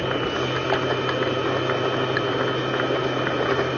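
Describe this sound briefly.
Two eggs being beaten in a bowl, with light scattered clicks, over a steady low hum.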